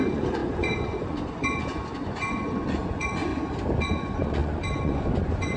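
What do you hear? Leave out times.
ALCO RS-1 switcher's turbocharged six-cylinder 539 diesel running as the locomotive and its hopper cars roll past close by, with wheels clicking over the rail joints.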